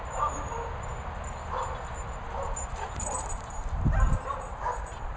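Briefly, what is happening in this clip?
Dogs barking now and then, short barks at uneven intervals over a low wind rumble on the microphone.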